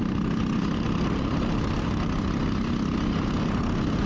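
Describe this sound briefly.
Racing kart's Briggs & Stratton single-cylinder four-stroke engine running continuously under race load, with steady wind and tyre rush.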